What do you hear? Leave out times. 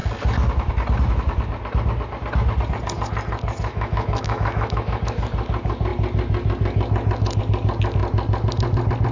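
Royal Enfield motorcycle engine running through a JB Racing aftermarket silencer, giving a steady, rhythmic exhaust thump.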